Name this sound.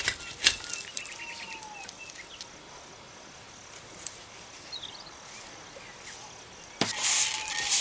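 spray can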